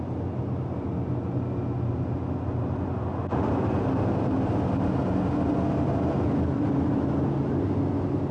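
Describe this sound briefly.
Motorcycle engine running at road speed, with wind and road noise on the bike-mounted camera.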